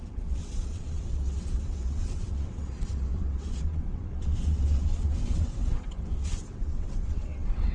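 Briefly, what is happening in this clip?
Road noise inside a moving car's cabin: a steady low rumble of engine and tyres on the road, with a hiss that rises and falls in the upper range.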